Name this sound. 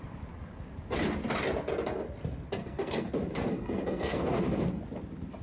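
truck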